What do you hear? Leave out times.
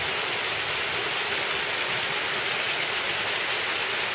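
Small waterfall.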